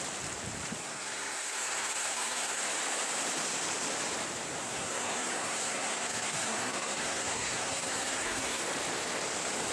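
Waves of a choppy sea washing against a rocky shore: a steady rushing surf noise that swells and eases a little.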